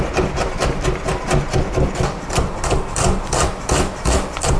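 Chinese cleaver chopping red onion on a wooden cutting board: a quick, steady run of short knocks of blade on board, about three to four a second, as the onion is diced fine.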